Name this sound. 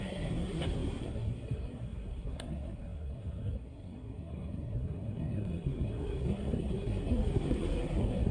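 wind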